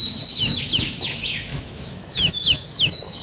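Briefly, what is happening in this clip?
Small birds chirping in repeated bursts of quick high notes, with scattered sharp clicks and taps among them.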